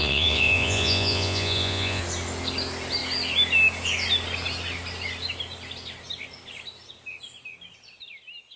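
Birds chirping over a low steady drone, both fading out to silence about five and a half seconds in.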